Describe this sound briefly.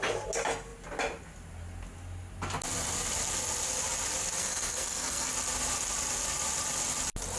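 Dishes and metal clinking several times as a pot is pulled out of a wire dish rack.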